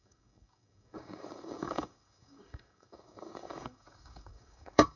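Long-handled shovel scraping and scooping snow off plastic sheeting in two rough strokes, each about a second long. A single sharp knock near the end is the loudest sound.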